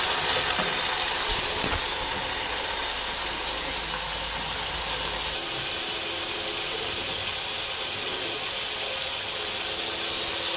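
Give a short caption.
Diced potatoes sizzling steadily as they fry in oil in a nonstick pan, stirred with a wooden spatula, with a few short knocks.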